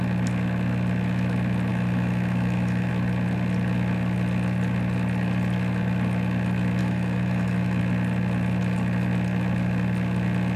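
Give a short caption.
Test tank's pump motor running, a steady low hum that does not change.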